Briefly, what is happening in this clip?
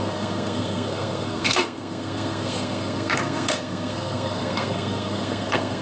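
Metal lathe tooling being changed, with sharp metal clicks and knocks from the tool post.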